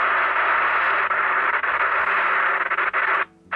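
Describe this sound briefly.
President Lincoln CB transceiver's receiver giving out loud, steady static from strong urban interference picked up on a rooftop base antenna.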